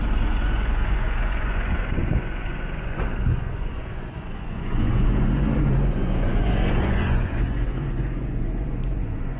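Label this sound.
bus engine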